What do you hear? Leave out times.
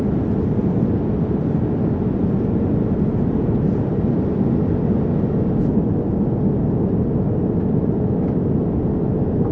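Airliner cabin noise in cruise flight: the engines and the air rushing past the fuselage make a steady, low-pitched drone that holds level throughout.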